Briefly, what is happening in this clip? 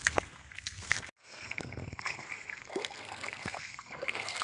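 Shallow, stony river water splashing and sloshing close by, in uneven irregular surges.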